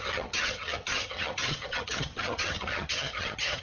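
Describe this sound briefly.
Metal hand plane taking quick, repeated strokes across the grain of a wooden board, each stroke a rasping cut. The cut now sounds all the way across each pass, the sign that the cupped face is levelling flat.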